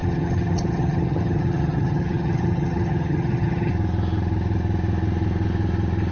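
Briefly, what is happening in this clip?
Airbrush compressor motor running steadily, with a fast, even pulse.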